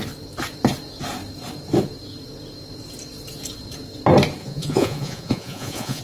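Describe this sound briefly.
Fork stirring flour-and-water batter in a plastic mixing bowl: irregular light clicks and scrapes of the fork against the bowl.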